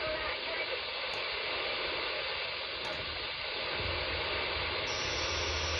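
Steady hiss from an FM radio receiver, a KiwiSDR web SDR tuned to a weak 26.110 MHz broadcast remote cue link, with faint traces of the link's audio in the noise. A low hum joins about three and a half seconds in. A little later the hiss grows brighter as the receiver's passband is widened.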